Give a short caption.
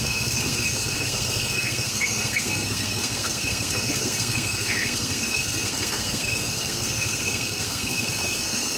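Crickets and other night insects calling in a steady, high, pulsing chorus, several voices layered together.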